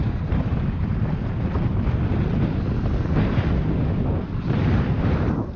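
Wind buffeting the microphone of a camera mounted on the outside of a moving car at about 35 km/h, over a steady rumble of tyres and engine. The noise swells twice, about three and four and a half seconds in.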